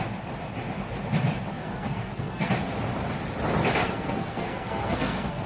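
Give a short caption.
Passenger train running at speed, heard from inside the carriage: a steady rumble of wheels on the rails with short knocks at uneven intervals.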